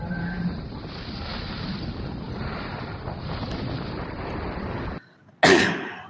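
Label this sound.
cough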